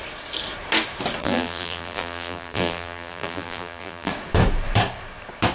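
A ball being thrown and caught back and forth: a string of sharp slaps at irregular intervals, roughly one or two a second, with a heavier thud about two-thirds of the way through.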